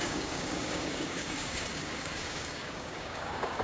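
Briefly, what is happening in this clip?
Double-stack intermodal freight cars rolling past on steel wheels, clattering over the rail joints.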